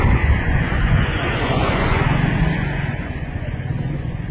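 Road traffic: a passing car's rushing noise, loudest at first and fading away over a few seconds.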